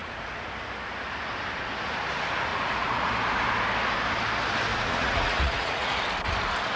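A vehicle passing by on the road, its rushing noise swelling to a peak about three and a half seconds in and fading away again.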